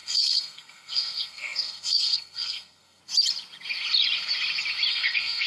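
House sparrow chirping, played from a recording: single chirps about a second apart, then from about four seconds in a dense, unbroken run of chirping.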